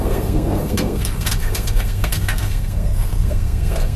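Tissue paper crinkling and rubbing as a hand wipes dust out of an open desktop PC case, giving many short scattered clicks, over a steady low rumble. A bird's low cooing call sounds in the background.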